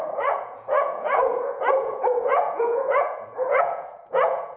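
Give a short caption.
A chorus of many caged shelter dogs barking at once, continuous and overlapping.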